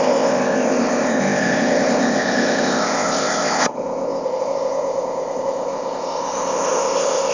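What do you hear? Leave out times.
Xicoy X-45 model turbine jet engine in an RC Freewing F-22.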